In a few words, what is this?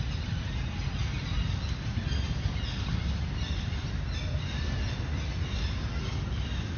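animal calls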